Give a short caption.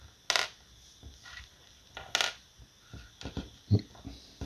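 Small plastic 1/72-scale miniature figure being handled and set down on a hard tabletop.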